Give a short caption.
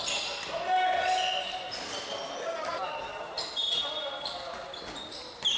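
Live basketball game in an indoor gym: a ball bouncing on the wooden court, brief high sneaker squeaks a few times, and players' voices calling out, all echoing in a large hall.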